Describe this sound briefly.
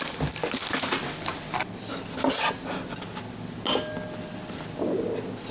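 Plastic packaging crinkling and rustling as cherry tomatoes are taken out of their packet.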